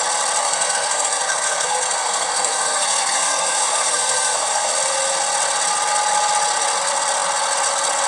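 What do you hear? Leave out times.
Sound decoder in an HO scale Atlas MP15DC model locomotive playing its diesel prime mover sound (an EMD 12-645) through two tiny sugar cube speakers. The engine runs steadily with a couple of slight shifts in pitch, and sounds thin, with no deep bass.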